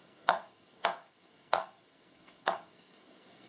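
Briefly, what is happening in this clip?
Light metallic taps of a small hammer striking a steel engraving punch into a silver plate bedded in black pitch.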